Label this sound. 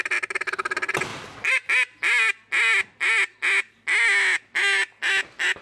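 duck call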